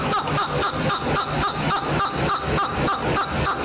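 Loud, rapid, high-pitched laughter in quick repeated pulses, about five a second.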